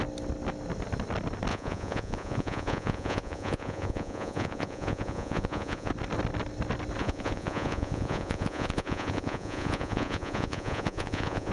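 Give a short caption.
Motorcycle engine running steadily at highway cruising speed, largely buried under heavy wind buffeting on the microphone.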